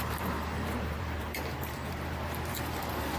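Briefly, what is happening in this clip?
A man chewing a mouthful of papaya salad, with scattered small mouth clicks and smacks, over a steady low background hum.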